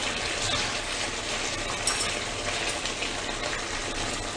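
A pot of chicken drumsticks simmering in marinade, bubbling steadily, with a metal spoon stirring through it and a faint clink about two seconds in.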